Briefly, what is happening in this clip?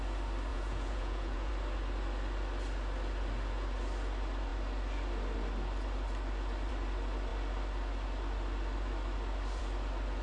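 An electric fan running steadily: a constant low hum that does not change.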